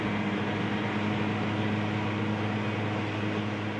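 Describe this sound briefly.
Car engine and road noise heard from inside the cabin while driving slowly, a steady low hum.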